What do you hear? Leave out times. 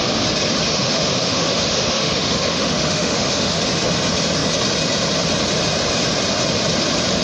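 A heavy vehicle's engine running steadily at close range, a dense unbroken mechanical noise with no let-up.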